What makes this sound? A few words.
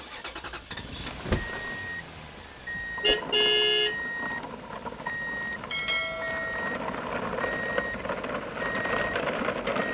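reversing beeper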